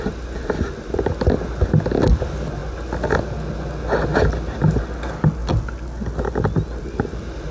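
Handling noise: irregular light clicks and knocks, with one louder knock about two seconds in.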